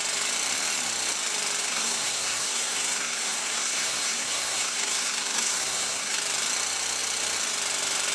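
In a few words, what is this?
jigsaw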